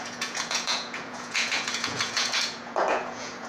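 A run of quick, irregular clicks and light knocks as a flathead screwdriver is worked through a small plastic screwdriver magnetizer block to magnetize its tip, with a louder knock near the end.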